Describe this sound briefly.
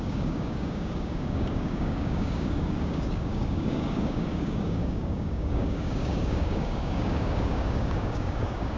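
Steady wind buffeting the action camera's microphone, over the wash of sea surf on rocks.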